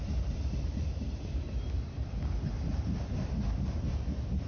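Canadian Pacific freight train's autorack cars rolling past close by: a steady, loud rumble of steel wheels on the rails.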